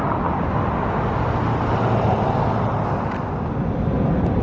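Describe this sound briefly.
Steady road traffic noise: vehicles and engines running.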